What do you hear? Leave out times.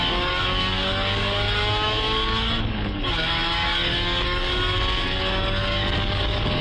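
Race car engine heard from inside the cockpit at full throttle, its pitch climbing in long sweeps and dropping sharply several times as the driver shifts gears and lifts.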